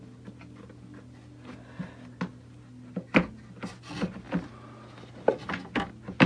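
Irregular clicks and knocks of vacuum cleaner parts being handled and fitted by hand, starting about two seconds in and coming more often toward the end, over a low steady hum.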